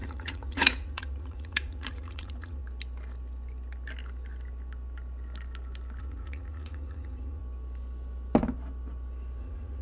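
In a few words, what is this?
ice in glass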